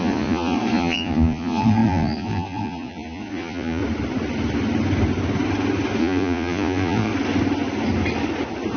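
Loud, steady mechanical rumble of a heavy vehicle running, with a low hum underneath; it cuts off abruptly at the end.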